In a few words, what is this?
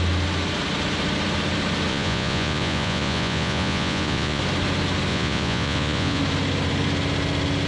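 car engine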